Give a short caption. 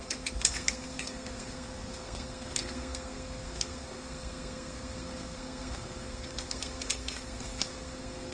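Scattered plastic clicks and taps as the main motor and gear bracket of a Brother DCP-1615NW laser printer is handled and turned over, over a steady low hum.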